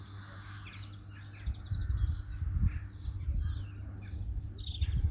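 Small birds chirping and calling in the background, with gusts of wind rumbling on the microphone about two seconds in and again near the end.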